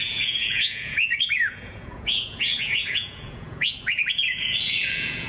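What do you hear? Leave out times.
Red-whiskered bulbul singing.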